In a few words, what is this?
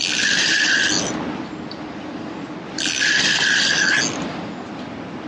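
fishing reel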